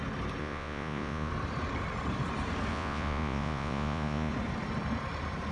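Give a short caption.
Honda Acty HA4 kei truck's small three-cylinder engine idling steadily, with occasional crunches of footsteps on gravel.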